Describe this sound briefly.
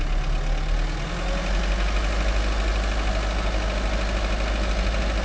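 Light diesel dump truck engine running with a steady clatter.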